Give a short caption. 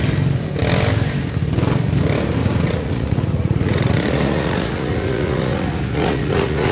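ATV (four-wheeler) engine running hard under load as the quad churns stuck in deep mud, its tyres spinning.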